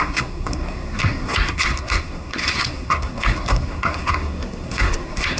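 Kitchen knife slicing raw potatoes into long strips on a chopping board: a run of sharp, irregular taps, two or three a second, as the blade cuts through and meets the board.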